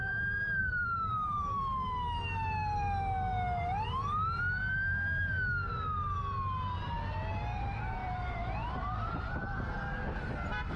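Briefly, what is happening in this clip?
An emergency-vehicle siren wailing.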